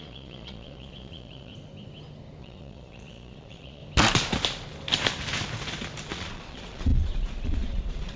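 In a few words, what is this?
gear handling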